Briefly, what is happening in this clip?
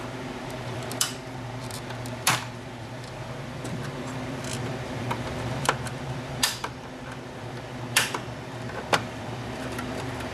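Scattered sharp plastic clicks and knocks as the back cover of a GM instrument cluster is pried loose and its latch tabs snap free.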